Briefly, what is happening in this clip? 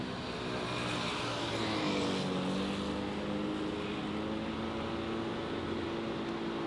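Road traffic on a wet city street: vehicle engines and tyre hiss on rain-wet pavement.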